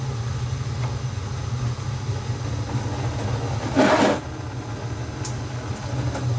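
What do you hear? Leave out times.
Hand working a car radiator's drain plug.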